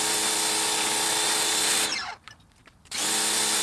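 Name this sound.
pressure washer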